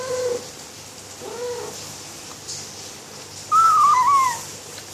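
Kitten eating dry kibble and crying into the bowl as it eats. Two short, low cries come early, then a louder, higher wavering cry about four seconds in. The owner takes the cries for the kitten being angry at its food.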